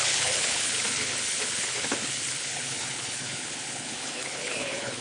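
Quail eggs, corn and dried onion sizzling in an oiled pan over a gas burner, the sizzle fading gradually, with one light tap about two seconds in.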